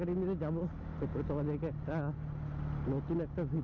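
A man talking over the steady low running of a Bajaj Pulsar NS200's single-cylinder engine at low speed.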